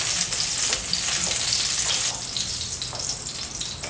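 Halved pointed gourds sizzling in hot mustard oil in a frying pan, with light scrapes and taps of a wooden spatula as the pieces are lifted out. The sizzle gets fainter a little over two seconds in as the pan empties.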